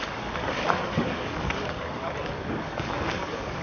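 Outdoor crowd ambience: indistinct background voices under wind on the microphone, with a few scattered clicks.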